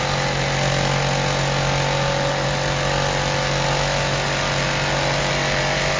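Jigsaw cutting through steel plate, running loud and steady under load. The blade is overheating and burning up in the cut.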